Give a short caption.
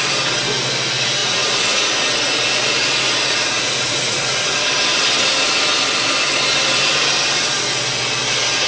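Carpet-cleaning machinery running steadily: a continuous rushing machine noise over a constant low hum, with no breaks.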